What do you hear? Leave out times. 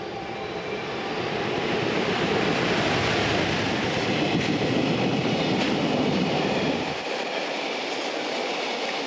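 A JR Freight EF210 electric locomotive hauling a container freight train passes through the station, growing louder as it approaches.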